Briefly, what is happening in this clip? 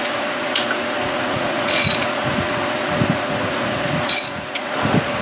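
A hand ratchet wrench clicks as it is swung on a truck air dryer: one sharp click.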